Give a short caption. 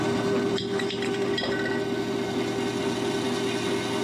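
Wen 10-inch bandsaw running steadily, its motor and blade humming while the blade cuts through a metal spray-paint can.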